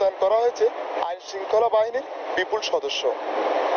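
Voices speaking over a steady haze of outdoor street noise, which fills the last second or so more evenly.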